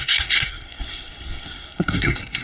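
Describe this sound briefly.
Footfalls thudding and tall grass and leafy bushes rustling and swishing as someone runs through them.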